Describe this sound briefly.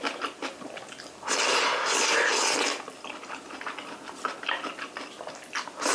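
Close-miked eating of black bean sauce ramen: continuous wet chewing and lip-smacking, broken by four loud slurps of noodles and sauce.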